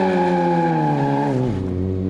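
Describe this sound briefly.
Kawasaki Ninja sportbike engine revving up and down.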